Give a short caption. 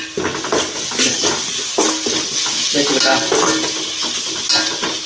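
Metal slotted spoon stirring and scraping onion-tomato masala in an aluminium pot, with irregular clinks against the pot over a light sizzle of the frying masala.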